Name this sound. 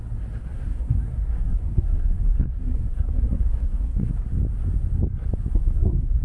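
wind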